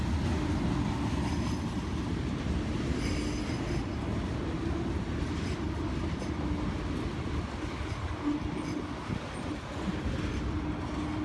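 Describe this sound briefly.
CSX freight train of autorack cars rolling steadily past a grade crossing, its wheels clattering over the rail joints.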